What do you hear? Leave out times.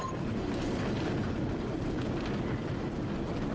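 Manx Electric Railway tramcar and trailers running, wheels rumbling and clattering on the track.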